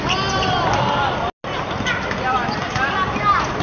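Footballers shouting and calling to each other on the pitch, with short thuds of the ball being kicked and feet on the hard surface. The sound drops out completely for a moment a little before halfway.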